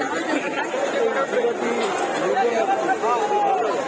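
Crowd chatter: several people talking at once, overlapping voices with no single clear speaker.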